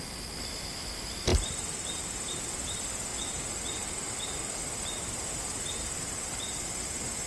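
Crickets trilling steadily and high-pitched in the grass, with a lower chirp repeating about twice a second. A sharp click about a second in marks a cut in the recording, after which the trill sits higher.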